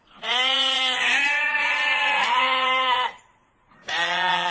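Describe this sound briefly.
Sheep bleating over and over.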